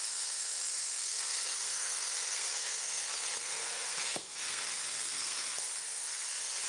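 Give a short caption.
Budget Chinese handheld plasma cutter running a steady, loud hiss as its arc cuts through a solid mild steel bar about an inch thick, close to the most the small machine can cut.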